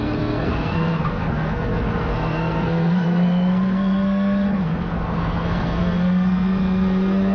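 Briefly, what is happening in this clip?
Honda K20 four-cylinder engine of an NSX time-attack race car at speed on track, climbing steadily in pitch through each gear and dropping at every shift and braking zone.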